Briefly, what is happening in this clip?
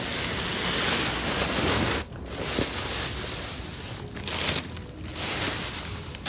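Plastic bags and bubble wrap crinkling and rustling loudly as hands dig through them, in several long stretches with short pauses between.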